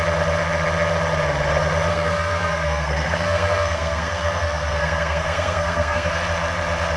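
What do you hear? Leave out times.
Blade quadcopter drone's electric motors and propellers whining close up, heard from the GoPro it carries, with a pitch that wavers as the motors adjust.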